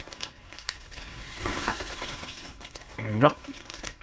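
Lure packaging crinkling and crackling as it is handled and opened by hand, busiest and loudest about halfway through.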